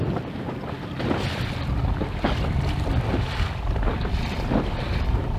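Wind buffeting the microphone and choppy water slapping and splashing against the hull of an inflatable boat under way.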